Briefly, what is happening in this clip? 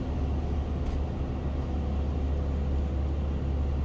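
Diesel engine of a Scania single-deck bus heard from inside the passenger cabin, working hard at steady revs with a loud low drone.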